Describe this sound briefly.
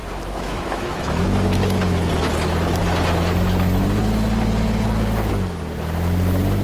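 Off-road 4x4's engine working hard up a steep rocky climb.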